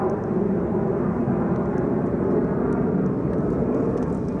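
Airliner climbing out after takeoff and passing overhead: a steady, low engine noise.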